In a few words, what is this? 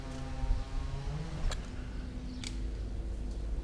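machine hum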